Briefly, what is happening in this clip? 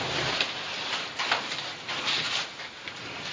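A heavy cardboard box holding a portable generator is slid and handled, scraping and bumping, with scattered knocks.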